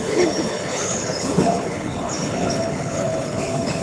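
Electric bumper cars running on the rink, with thin high squeals and a longer whining tone over a steady rumbling noise of the ride.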